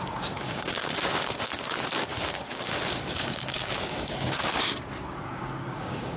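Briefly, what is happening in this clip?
Paper food wrapper crinkling and rustling in bursts.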